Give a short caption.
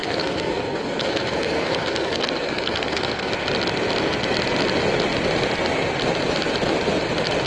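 Steady wind rush over a motorcycle-mounted camera at cruising speed, with the engine and tyre noise of a Buell 1125R V-twin sport bike running underneath.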